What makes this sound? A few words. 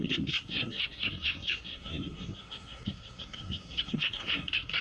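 animal call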